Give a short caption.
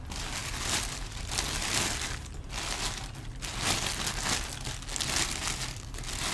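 Clear plastic bag wrapping crinkling as a bagged statue piece is handled and lifted out of its styrofoam packing, in irregular bursts with brief pauses.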